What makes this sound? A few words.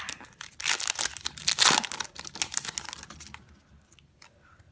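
foil wrapper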